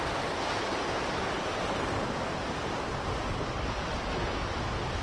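Sea surf washing against rocks, with gusty wind buffeting the microphone, the buffeting heavier in the second half.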